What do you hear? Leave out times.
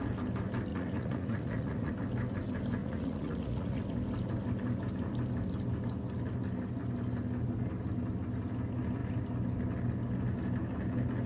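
Motor-driven meat grinder running steadily, a constant low mechanical hum as it pushes soft jelly out through its plate.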